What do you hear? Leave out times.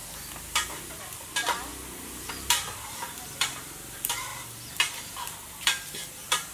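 Pieces of pig leg sizzling as they fry in a metal pot, with a metal ladle stirring them and clinking sharply against the pot.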